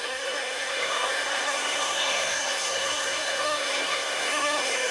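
Electric handheld power planer running at full speed, a steady high whine whose pitch settles in the first second after spin-up, as it takes shaving passes along a wooden edge to cut a bevel.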